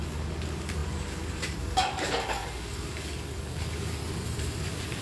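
Steady low drone of running welding equipment on a steel-frame job site, with one sharp metallic clank of steel tubing about one and a half seconds in.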